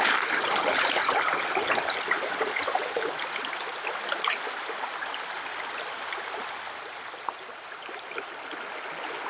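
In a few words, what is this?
stream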